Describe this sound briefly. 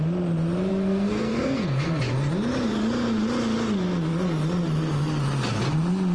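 Pro street diesel pickup truck's engine under full load pulling a sled, its pitch swinging up and down repeatedly as the revs rise and fall.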